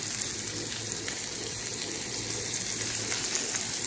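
Bacon sizzling and crackling on an electric griddle: a steady frying hiss with small scattered pops, over a faint low steady hum.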